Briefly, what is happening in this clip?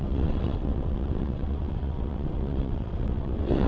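Wind rushing over the onboard camera microphone of an FPV radio-controlled plane gliding with its motor at zero throttle.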